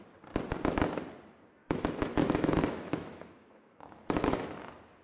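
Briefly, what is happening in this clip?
Fireworks display.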